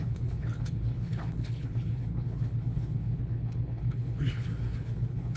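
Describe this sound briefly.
A few light metallic clicks and taps from small pliers working a seized harness bolt inside the open transmission, over a steady low hum.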